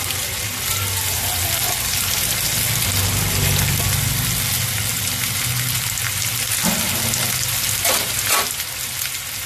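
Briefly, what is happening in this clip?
Sliced potatoes frying in oil in a kadai: a steady light sizzle and crackle.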